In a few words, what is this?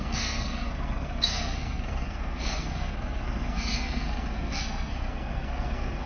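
truck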